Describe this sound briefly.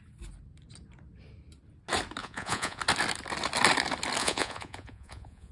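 Snack packaging crinkling and rustling as packets are handled.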